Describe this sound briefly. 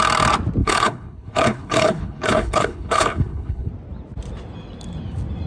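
Cordless drill driving screws into a wooden fence rail.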